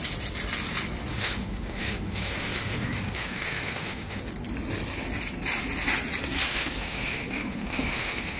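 Tissue paper rustling and crinkling as it is unfolded and pulled back by hand, an irregular run of scratchy crackles.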